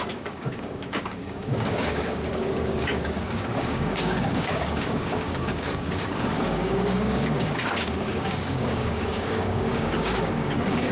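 Converted school bus's engine running as it backs up while turning, with knocks and rattles from the bus body. Near the end, a crunch as the reversing bus turns into the Jeep towed behind it and crumples the Jeep's front end.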